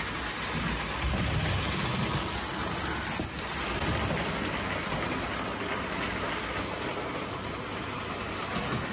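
Prewar Lionel electric toy train running on three-rail tinplate track: a steady rattling rumble of wheels and motor, with one sharp click about three and a half seconds in.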